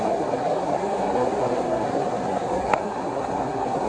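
Steady rush of a waterfall in flood, swollen muddy water pouring over rocks after heavy rain. A brief tap about three seconds in.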